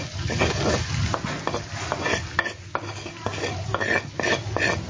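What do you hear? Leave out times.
Eel pieces frying in oil in a wok, sizzling, while a metal spatula scrapes and knocks against the pan as ground spice paste is scraped in and stirred through. There are many sharp clicks and scrapes.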